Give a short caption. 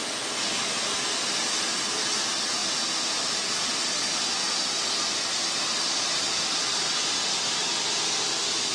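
Roller flour mill machinery running, a steady rushing whir that is brightest in the high range, with a faint hum beneath.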